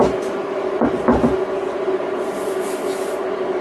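Wooden rolling pin knocking lightly against a silicone pastry mat as dough is rolled out, three short knocks in the first second and a half. Under it a steady hum from the portable induction burner heating a skillet of oil.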